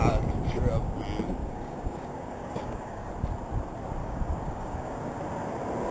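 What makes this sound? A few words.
wind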